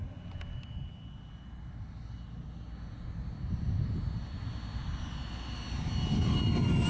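Electric ducted fan of a 70mm Super Scorpion RC jet whining as the jet makes a low pass. The sound grows steadily louder as it closes in, and near the end the whine glides up in pitch and then holds.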